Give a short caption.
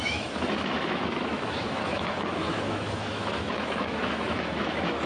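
Fireworks display going off continuously: a dense patter of crackling stars over a steady low rumble of aerial shells bursting.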